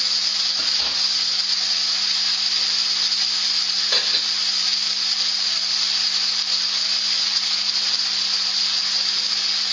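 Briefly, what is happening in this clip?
Meat pieces in sauce frying in a frying pan, a steady loud sizzle.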